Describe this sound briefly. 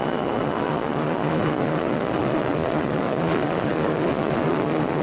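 Steady hum and rushing noise from an Odakyu EXE (30000 series) electric train standing at the platform, with an even low drone and no clatter or breaks.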